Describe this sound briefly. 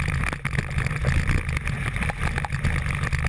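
Ski running fast through loose snow, heard from a camera clamped at the binding.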